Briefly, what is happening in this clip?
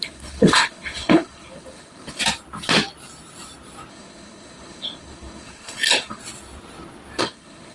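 Tarot cards being shuffled and handled.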